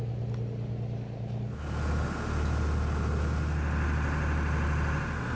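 Fishing charter boat's engine running steadily under way. About two seconds in the sound jumps to a louder, deeper drone with the rush of wind and water, as heard close up on the boat's deck.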